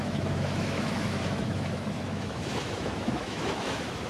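Wind buffeting the microphone over the rush of water along the hull of a sailing yacht under way. A low steady hum underlies the first two seconds, then fades.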